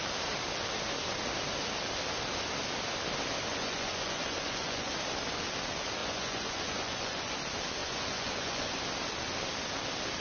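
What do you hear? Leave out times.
Turbomeca Astazou 3N2 gas turbine running steadily on a test bench: a loud, even rushing hiss with a steady high whine above it.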